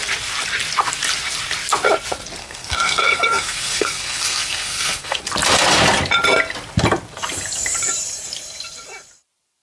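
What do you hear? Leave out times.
Dishes being washed by hand in a sink: plates and cutlery clinking and clattering with water splashing.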